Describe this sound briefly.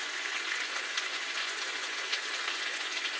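Food frying in a pan over a camp stove: a steady sizzle full of fine crackles, with a couple of sharper pops.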